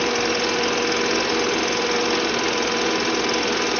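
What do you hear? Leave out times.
Home-movie film projector running: its motor and film-pulling mechanism make a steady, fast mechanical clatter with a hum, unchanging throughout.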